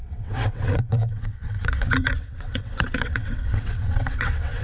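Wind rushing over the microphone of a camera on a moving motor scooter, a steady low rumble, with scattered sharp knocks and scrapes as the camera brushes against the rider's jacket and bag.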